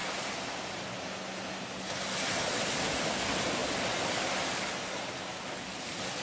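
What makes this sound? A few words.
ocean surf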